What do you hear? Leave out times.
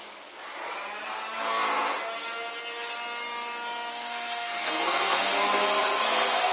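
A motor-driven machine humming steadily.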